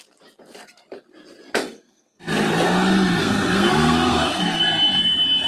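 A few light clicks and a sharp knock as the car door is handled and shut, then, about two and a half seconds in, a Maruti Suzuki Zen hatchback's engine starts up suddenly and runs, its revs rising and falling.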